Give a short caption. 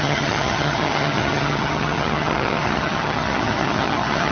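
Steady, loud road traffic noise from cars and heavier vehicles on a busy road.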